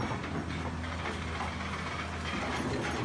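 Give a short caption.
Excavator diesel engine running steadily, under irregular crunching and clanking as its hydraulic concrete pulverizer jaw works through a pile of concrete and rebar rubble.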